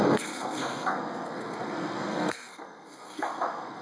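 Stud welding gun firing studs onto a steel plate: loud bursts of noise that cut off abruptly, one just under half a second in and another ending in a sharp crack about two and a half seconds in, with fainter short bursts after.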